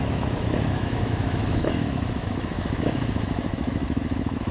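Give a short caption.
Dirt bike engines running close up as the bikes roll to a stop.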